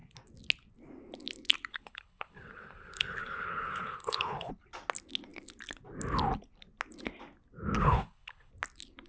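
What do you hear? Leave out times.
Layered close-microphone ASMR mouth sounds: many quick wet mouth clicks and smacks, overlaid with several longer breathy sounds that fall in pitch.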